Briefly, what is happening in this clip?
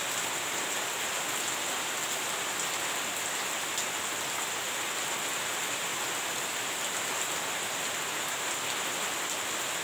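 Heavy rain falling steadily, an even hiss with scattered ticks of drops landing.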